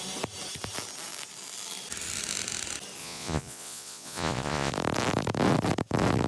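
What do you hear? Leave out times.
Arc welding on a vertical steel plate.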